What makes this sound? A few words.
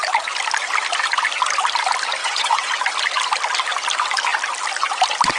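mouse click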